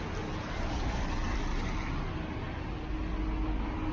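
Steady street noise on a rain-wet city street: an even hiss with a low rumble and a faint steady hum, as of traffic and tyres on wet road.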